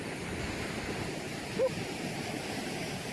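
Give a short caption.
Hunua Falls waterfall rushing steadily, heard from the approach before it comes into view.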